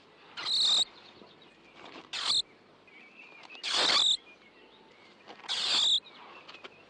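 Five short, high-pitched bird calls, a second or two apart, over a steady outdoor hiss.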